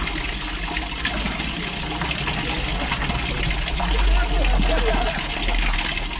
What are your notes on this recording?
A hidden drain close to the walking path of the street. First a continous flow of waste water then a sudden bigger wave. international city scapes - social ambiences and topographic field recordings